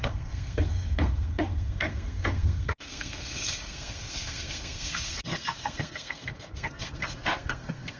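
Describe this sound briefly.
Workshop sounds of hand work on diesel engine parts: many short clinks and knocks of tools and parts being handled, with a stretch of hissing noise. The background changes abruptly several times.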